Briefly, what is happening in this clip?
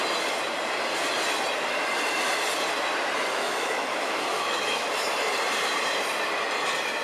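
Double-stack container well cars of a freight train rolling past close by: a steady clatter of steel wheels on rail with regular clicks as the wheels cross the rail joints.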